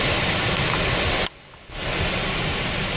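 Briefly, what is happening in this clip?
Steady hiss of background noise.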